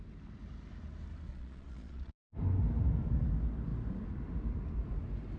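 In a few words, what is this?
wind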